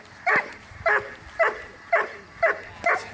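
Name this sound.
dog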